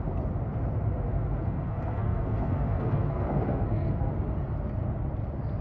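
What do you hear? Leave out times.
Steady low rumble of city road traffic, unbroken throughout, with indistinct voices faintly in the background.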